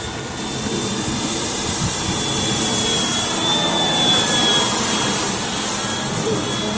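Electric radio-controlled model biplane flying past: the steady high whine of its electric motor and propeller grows louder toward the middle, then eases off with a slight drop in pitch.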